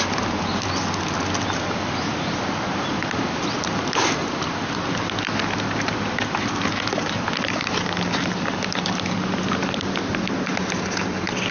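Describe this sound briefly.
Shiba Inu dogs shifting about on concrete: scattered clicks and taps of claws and paws.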